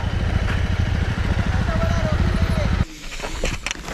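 Motorcycle engine running at low speed with a rapid, even low throb, which cuts off abruptly about three seconds in as the engine is switched off.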